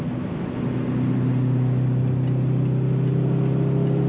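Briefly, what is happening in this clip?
Jaguar XFR's supercharged 5.0-litre V8 on the move.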